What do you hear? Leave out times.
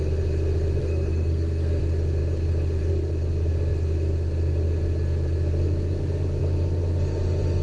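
Mariner FourStroke outboard motor running steadily at speed on a planing boat, with the rush of water from the wake.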